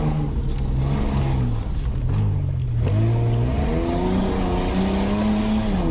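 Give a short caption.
Mitsubishi Pajero's engine heard from inside the cabin, pulling hard through mud on a forest trail, its note rising and falling several times as the throttle is worked.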